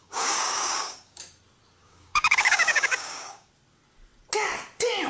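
A man's pained noises after hurting his finger: a sharp hiss of breath, then a high, quavering whimper that falls in pitch about two seconds in, and short falling moans near the end.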